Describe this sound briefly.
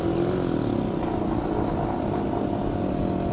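Small engine running steadily, most like a motorcycle, its pitch shifting slightly.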